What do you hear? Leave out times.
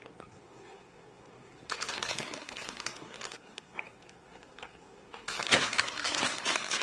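Thin plastic takeout bag crinkling as it is handled and opened by hand.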